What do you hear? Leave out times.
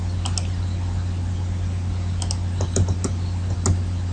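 Computer mouse and keyboard clicks, about eight of them scattered at irregular intervals, some in quick pairs, over a steady low electrical hum.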